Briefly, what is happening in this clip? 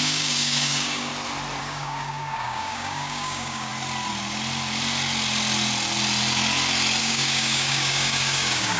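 Monster truck engine running hard as it drives through a mud pit.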